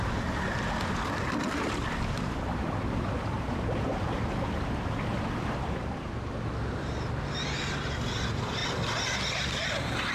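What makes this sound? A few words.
RC truck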